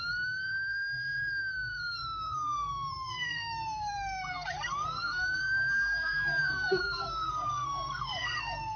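Recorded police-car siren played through a phone speaker: one long wail rises quickly and falls slowly, then about halfway a second wail starts with rapid yelp sweeps running over it. It stops just before the end.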